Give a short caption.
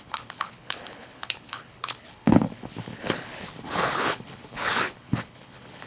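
Many small sharp clicks and ticks of plastic and metal parts being handled as a cordless drill motor is refitted to its plastic planetary gearbox housing and its screws are turned by hand.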